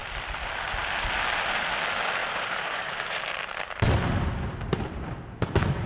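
Fireworks: a steady hissing fizz, then a loud deep bang a little over three and a half seconds in, followed by a few sharp cracks.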